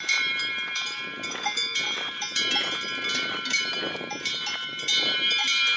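Several cowbells on grazing cattle in an alpine pasture, ringing and clanking irregularly as the cows move, with a few steady overlapping bell tones; it starts abruptly just after the beginning.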